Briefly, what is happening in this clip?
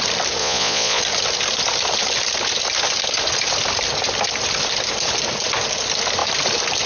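Wood fire burning in a fireplace, crackling steadily: a soft hiss with frequent small pops and snaps and a few louder snaps scattered through.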